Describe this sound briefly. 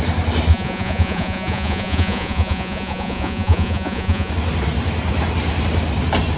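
Freight train of covered hoppers and tank cars rolling past: a steady low rumble of steel wheels on rail, with a few short clicks over the rail joints.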